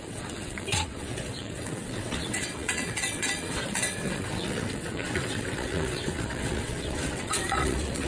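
Metal serving tongs and steel pans clinking against a plate and the steel counter as döner meat is served. There is one sharp clink about a second in, a quick run of clinks around three to four seconds in, and another near eight seconds.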